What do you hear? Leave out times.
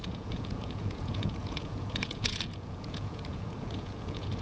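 Wind buffeting the microphone of a bicycle-mounted camera while riding, a steady low rumble, with scattered sharp clicks and rattles from the bike over the paved trail.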